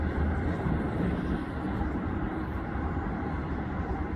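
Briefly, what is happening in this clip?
Freight train cars rolling past on the rails.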